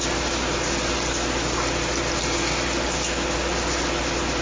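Steady background hiss with a low hum, with a few faint computer mouse clicks about a second apart as drop-down menus are picked.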